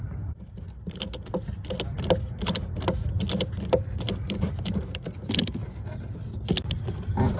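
Hose clamp pliers and spring hose clamps clicking and clinking as new clips go onto the heater hoses: a quick, irregular run of sharp clicks.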